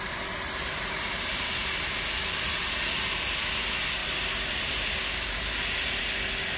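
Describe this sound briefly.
Hand-held hot-air blower running steadily: a constant rushing of air over a steady motor hum, blowing on a clear PVA water-soluble film wrap and shrinking it tight around a dishwasher tablet.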